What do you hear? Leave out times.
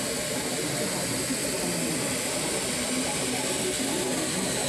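Ultimaker 3D printer printing: a steady whirring hiss from its cooling fans, with a faint high whine from the stepper motors that rises and falls as the print head moves over the bed.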